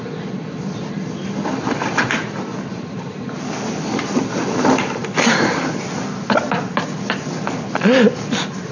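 Foam packing peanuts rustling and clattering as a small animal burrows through them in a cardboard box. Several sharp clicks come in a quick run past the middle, and a brief rising-and-falling voiced sound comes near the end.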